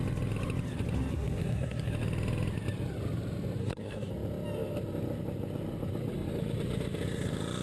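Classic two-stroke trials motorcycles running at low revs close by as they ride a hillside section, one bike after another. There is a single sharp click about halfway through.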